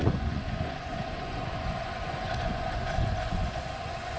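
Wind buffeting the microphone of a GoPro mounted on a moving tandem bicycle, with a low, uneven rumble of tyres on the road and a steady faint hum.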